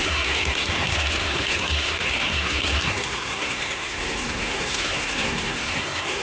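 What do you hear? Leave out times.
Märklin H0 model of the Swiss Ae 6/6 electric locomotive running with its coaches on the layout track, a steady fine clicking rattle of model wheels on rails. It grows louder as the train passes close.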